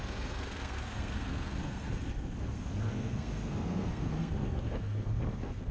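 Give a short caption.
Vintage and classic cars driving past one after another on cobblestones, their engines running and rising in pitch a few times as they pull away. Wind rumbles on the microphone.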